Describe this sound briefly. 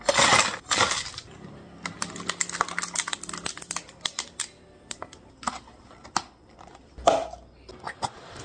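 Clear plastic drink cups and lids being handled, with scattered light clicks and taps.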